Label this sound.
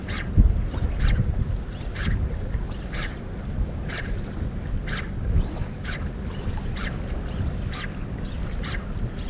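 boat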